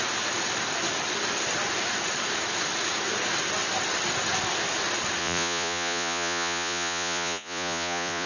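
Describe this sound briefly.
Heavy rain falling.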